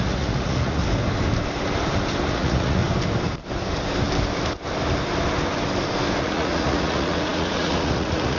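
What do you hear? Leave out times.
Gleaner M2 combine running in the field while harvesting soybeans: a steady machinery drone and rush with a constant hum.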